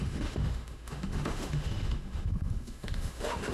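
Cardboard shipping box being torn open by hand: packing tape ripping and the flaps crackling and rustling, with irregular knocks as the box moves on the table.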